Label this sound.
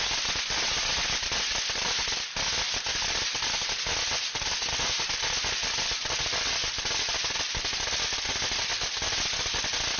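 fireworks fountain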